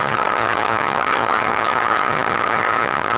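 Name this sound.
crowd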